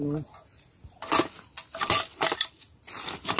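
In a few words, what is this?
jab planter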